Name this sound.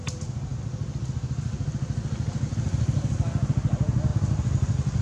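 vehicle engine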